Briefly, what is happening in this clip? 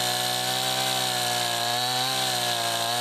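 Stihl Farm Boss two-stroke chainsaw running and cutting through a fallen tree trunk.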